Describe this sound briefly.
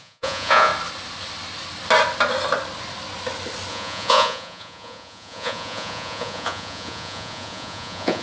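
Hot aluminium wok of water spinach sizzling as a little water is poured in.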